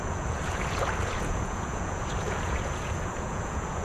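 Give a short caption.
Steady wind rumble on the microphone over the low wash of river water, with a few faint small splashes and ticks.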